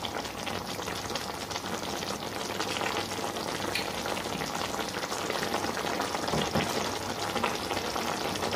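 Thick chicken curry cooking in a stainless steel pan: a steady, faint sizzle with fine crackles as the gravy bubbles.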